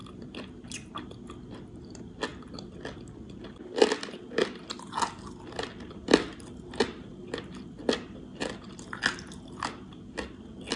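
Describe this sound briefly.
Clay being chewed.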